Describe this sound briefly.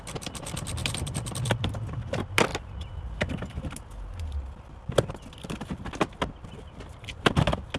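Metal clicking, knocking and rattling from a Kawasaki jet ski's steering handlebar assembly as it is wrenched up and down to free it.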